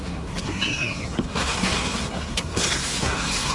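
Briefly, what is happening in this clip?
Soft chewing and mouth sounds of a person eating a meatball sub: scattered faint smacks and clicks over a low steady hum.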